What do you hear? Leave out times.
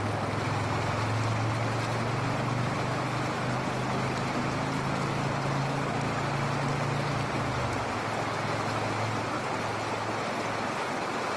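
River water rushing steadily over a rocky bed.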